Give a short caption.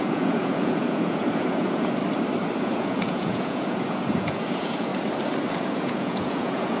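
Steady wind rushing over the microphone and through the brush and dry leaves.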